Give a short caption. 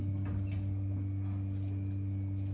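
Steady low hum, the loudest sound throughout, with scattered short scrapes and rustles as a hand tool works caked dirt off a cow's coat.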